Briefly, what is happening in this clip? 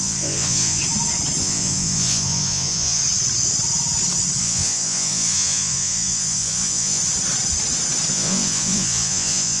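Steady high-pitched drone of an insect chorus, with a low steady hum underneath.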